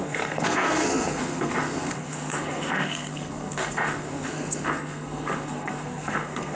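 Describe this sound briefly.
Hand screwdriver driving small metal screws into a plastic PC case front panel: irregular ticks, clicks and scraping, with a few louder knocks, over a steady low hum.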